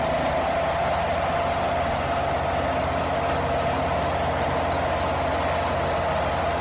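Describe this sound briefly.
Heavy tow truck's engine running hard under load as it pulls the steel trawler along, with a steady whine over the engine note.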